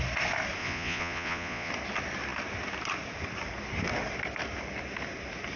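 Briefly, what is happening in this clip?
Scattered, irregular clicks and light knocks of a small plastic toy car being picked up and turned over in the hand.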